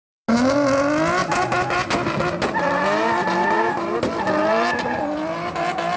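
Drift cars sliding on tarmac: the engines rev up and drop back over and over, with tyres skidding and squealing. The sound cuts out for about half a second at the start.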